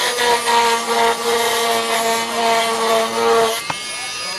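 FEIN MultiMaster oscillating multi-tool with a segment saw blade cutting into tile: a steady motor whine over a grinding rasp that swells and eases as the blade bites. A sharp click comes near the end, after which the tool runs lighter and starts to wind down.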